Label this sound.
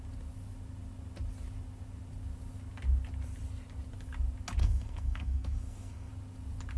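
computer keyboard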